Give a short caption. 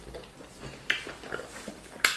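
Close-miked eating of wheat fufu with ogbono soup: chewing and mouth smacks in irregular short clicks.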